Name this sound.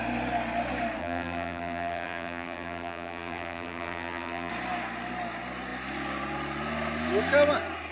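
4x4 engine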